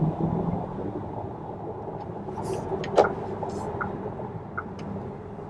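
Cabin noise inside a Volkswagen ID. Buzz electric van on the move: a steady low rumble of road and tyre noise with no engine sound, really quiet. A low hum is loudest at the very start and fades within half a second, and a few faint clicks come in the middle.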